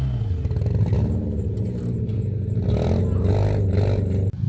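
The Metro's small engine running unevenly, with irregular knocks over its low drone. The owner writes the engine off as done.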